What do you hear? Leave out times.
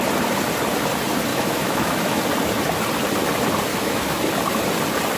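Shallow rocky stream rushing and babbling over stones, a steady wash of water noise.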